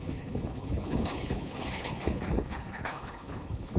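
Wind noise on the microphone, a steady low rumble with a few faint clicks scattered through it.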